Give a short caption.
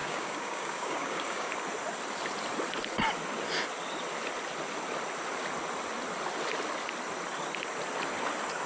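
River water running over shallow rapids as a steady rush.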